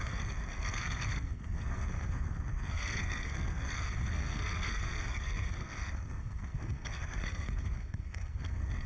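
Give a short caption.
Rushing airflow of a paraglider in flight buffeting the camera microphone: a steady low rumble of wind noise, with a few brief clicks.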